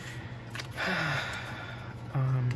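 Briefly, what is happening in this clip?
A person sighing audibly.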